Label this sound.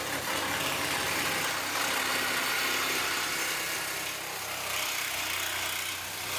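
power tool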